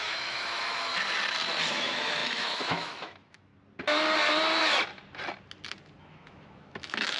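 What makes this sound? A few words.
chainsaw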